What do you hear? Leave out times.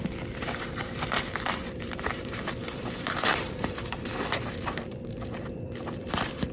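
Plastic bubble wrap crinkling and foam packing peanuts rustling as a hand digs through a cardboard box.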